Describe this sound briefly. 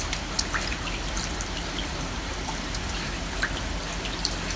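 Winter rain falling: an even hiss of rain with scattered sharp drips landing close by, over a steady low rumble.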